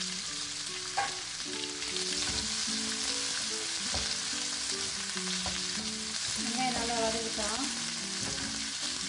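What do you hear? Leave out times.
Sliced onions sizzling as they fry in hot ghee with whole spices in a wok, stirred with a wooden spatula.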